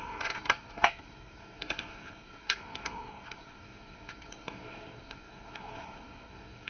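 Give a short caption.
Irregular light clicks and taps of hard plastic as a small Micro Galaxy Squadron toy ship is handled and a tiny figure is fitted into its cockpit.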